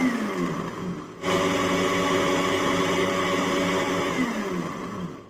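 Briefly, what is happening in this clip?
Electro blender motor running in three short bursts: each run is a steady whine that drops in pitch as the motor is switched off and coasts down.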